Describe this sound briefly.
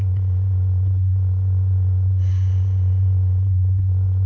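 Steady, loud low electrical hum on the recording.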